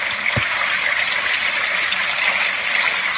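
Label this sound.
stream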